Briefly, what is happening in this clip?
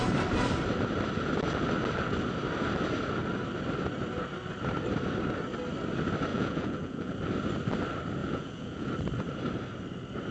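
Single-cylinder dual-sport motorcycle engine running under way on rough dirt, with wind buffeting the on-board camera microphone.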